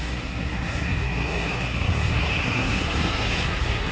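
A small scooter's engine running steadily at light throttle as the scooter rides slowly.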